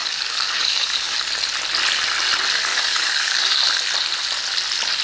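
Panko-breaded chicken breasts shallow-frying in hot oil in a frying pan: a steady, dense sizzle and crackle as the pieces are turned over with forks to cook the second side.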